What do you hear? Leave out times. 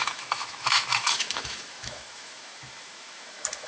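Clicks and taps of the small plastic and metal parts of a Burago diecast model car being handled, pressed together and set down while it is reassembled by hand. They come in scattered flurries with short pauses between them.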